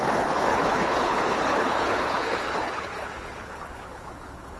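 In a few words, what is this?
water and wind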